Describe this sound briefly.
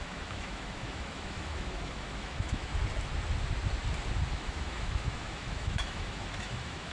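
Wind buffeting the microphone, heard as a steady low rumble.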